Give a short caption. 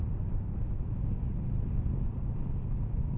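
Honda VFR800F's V4 engine running steadily while the motorcycle is ridden along the road.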